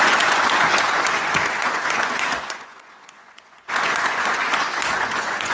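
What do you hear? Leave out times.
Audience applause in a hall, heard over video-call audio.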